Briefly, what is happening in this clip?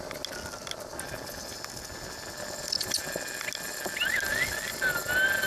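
Scattered clicks and taps of epoxy bottles, tools and wooden ring blanks being handled on aluminium foil while the rings are glued up with two-part epoxy.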